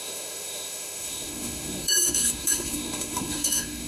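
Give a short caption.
About half a dozen sharp clinks of pebbles knocking against a glass bowl as artificial plants are pushed into the gravel inside it, with faint handling noise between.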